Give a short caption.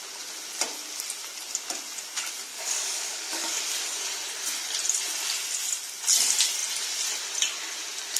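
Batter-coated sukhiyan balls deep-frying in hot oil in a steel kadai: a steady sizzle. A few sharp clicks and scrapes come from a slotted metal spoon against the pan as the balls are turned.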